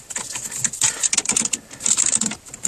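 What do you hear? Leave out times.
Irregular light clicks and taps of metal on metal as the screws holding the motor head of a Speroni heating circulation pump are undone.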